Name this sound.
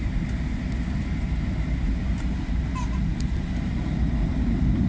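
jet airliner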